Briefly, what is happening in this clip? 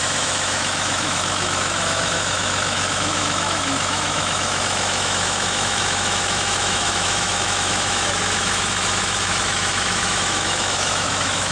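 Hino Liesse II bus's 1HD-FTE 4.2-litre straight-six turbo diesel idling steadily.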